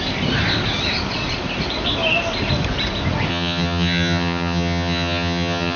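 Birds chirping and calling in short, scattered notes over a steady low background rumble.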